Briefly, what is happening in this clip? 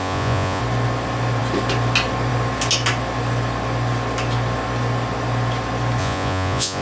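Sharp clicks and taps of a tool and wire against a sheet-metal light-fixture housing as a ground wire is fastened to it.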